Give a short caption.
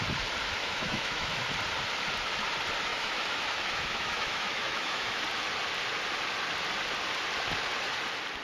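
Steady rushing of a creek's running water.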